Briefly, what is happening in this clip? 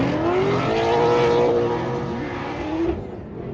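Drift car engine revving hard and repeatedly.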